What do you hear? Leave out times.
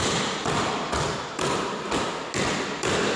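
Palms slapping rubber basketballs held overhead, several players at once.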